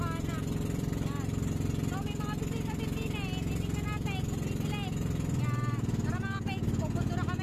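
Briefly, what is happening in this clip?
Motor of a small outrigger boat running steadily under way.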